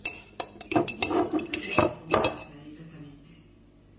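A metal spoon clinking against a container as jam is scooped out: a quick run of clinks with short ringing over the first two and a half seconds, then quieter.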